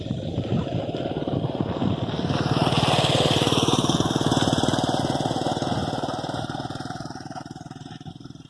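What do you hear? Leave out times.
A motor vehicle's engine passing by.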